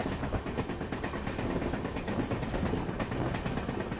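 Passenger train running along the line, heard from the open coach door: a steady loud rush of running and wind noise with irregular rail clicks and clatter.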